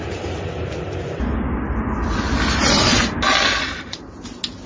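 A small plastic packet holding a new ball bearing is rustled and torn open, a loud crinkling hiss about halfway through. A few light clicks follow as the bearing is handled and set down.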